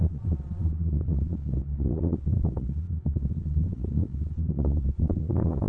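Strong wind buffeting the microphone: a gusty low rumble with constant knocks and pops. Near the start, a short pitched sound rises above it for about half a second.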